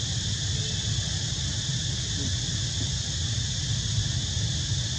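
Steady high-pitched drone of an insect chorus, unchanging throughout, over a low rumble.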